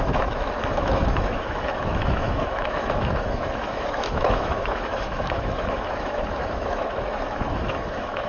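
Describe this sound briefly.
Bicycle rolling along a gravel dirt track: a steady crunching, rattling noise from the tyres on the gravel and the shaken bike, with low rumbles and a few sharp clicks or knocks.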